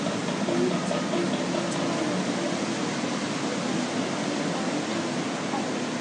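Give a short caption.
Bulldozer's diesel engine running steadily at a distance, over a constant wash of noise.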